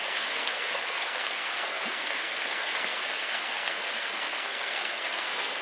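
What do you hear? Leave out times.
Steady rushing of running water, like a nearby stream.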